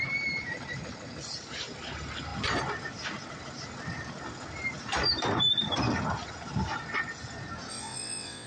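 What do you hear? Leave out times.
Automated side-loader garbage truck running while its hydraulic arm empties a wheeled cart.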